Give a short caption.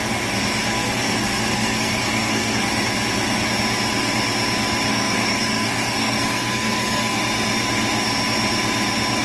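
Ninja Professional 1000-watt countertop blender running steadily, its blades grinding roasted peanuts into peanut butter, with a steady high whine over the motor noise.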